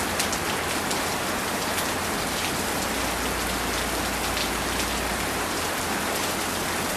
Halenfeld, Buchet, Deutschland - Regen auf das Vordach / Rain falling on the canopy
Ein starker Regen fällt aufs Vordach. Links läuft die Dachrinne über.
A heavy rain falling on the canopy. On the left the water runs over the gutter.